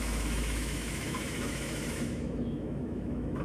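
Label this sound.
machinery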